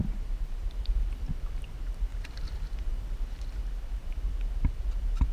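Muffled water sloshing against a camera held at the boat's waterline: a steady low rumble with a few faint ticks and taps.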